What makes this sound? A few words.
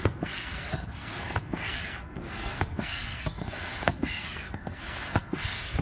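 air pump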